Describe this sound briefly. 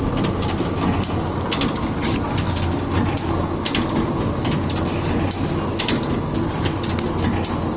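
Book stitching machine running: a steady mechanical clatter over a constant low hum.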